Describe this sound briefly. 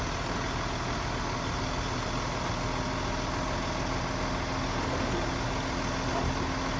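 Heavy diesel engine of earth-moving machinery running steadily.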